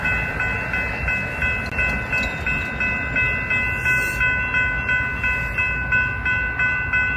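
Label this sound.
crossing bell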